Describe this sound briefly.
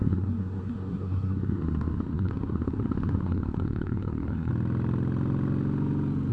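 Harley-Davidson V-twin motorcycle engine running under way, its pitch rising and falling with the throttle.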